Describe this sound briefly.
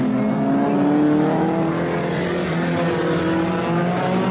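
Several autocross race cars' engines revving hard together, their pitches climbing and falling as the drivers shift and lift through the corners.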